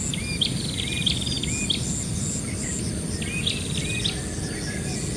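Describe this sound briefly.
Outdoor ambience of crickets trilling steadily.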